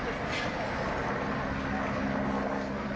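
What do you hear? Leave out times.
Loud, steady rushing street noise with voices in the background.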